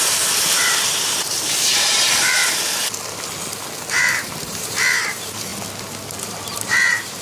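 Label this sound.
crow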